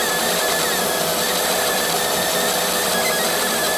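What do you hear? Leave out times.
Laser marking machine running continuously while it engraves a black metal nameplate: a steady mechanical whir with a constant hum and a higher whine.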